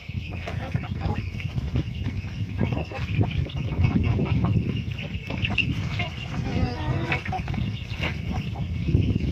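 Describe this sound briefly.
Backyard chickens (a rooster, hens and chicks) clucking and pecking at feed on a tarp, with scattered pecking clicks and some wing flapping.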